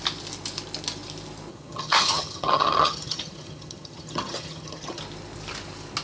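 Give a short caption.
Hands rubbing and squeezing a spice rub into the skin of a whole raw duck, heard as a few short, separate bursts of handling noise.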